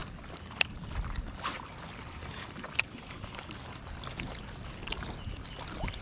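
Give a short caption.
Wind and water noise around a pedal-drive kayak, a steady low rumble.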